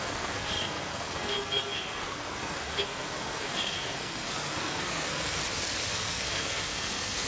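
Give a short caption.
Road traffic on a rain-wet street: cars and auto-rickshaws passing with their engines running over a steady hiss.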